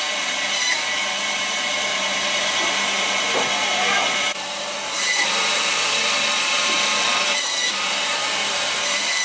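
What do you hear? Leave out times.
Meat band saw running steadily, its blade cutting through trotter bone with a high whine and hiss. A few short, sharper rasps stand out along the way.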